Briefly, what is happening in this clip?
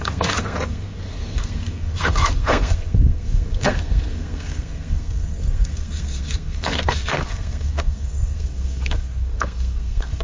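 A knife cutting a raw whole chicken into pieces on a plastic cutting board: irregular knocks, taps and scrapes of the blade on the board and through the joints, over a steady low rumble.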